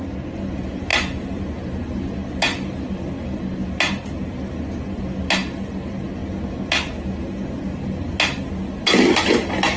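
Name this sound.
metronome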